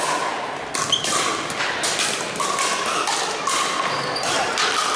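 Pickleball paddles hitting the plastic ball back and forth in a rally: a quick series of sharp hits, about one every half second to a second, each ringing briefly.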